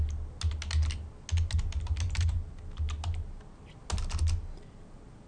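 Typing on a computer keyboard: quick runs of keystrokes in several bursts with short pauses, each run carrying a dull low thump. The typing stops about a second before the end.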